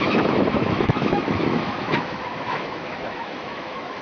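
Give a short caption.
Deutsche Reichsbahn class 03.10 steam locomotive 03 1010 rolling slowly past at close range, tender first. Irregular knocks and clanks from its wheels and running gear come first.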